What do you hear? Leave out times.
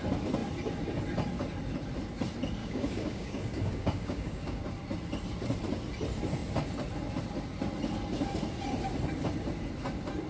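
Covered steel freight wagons rolling past close by: a steady rumble of steel wheels on rail with continual clickety-clack over the rail joints.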